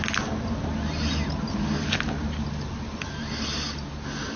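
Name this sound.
handling noise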